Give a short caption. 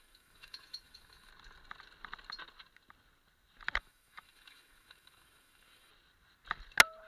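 Mountain bike riding fast down a dirt trail: a steady rattle and tyre noise over the ground, broken by several sharp knocks from bumps.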